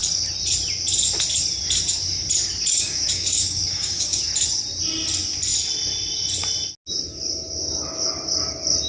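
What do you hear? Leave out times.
A steady, high-pitched insect chorus in woodland.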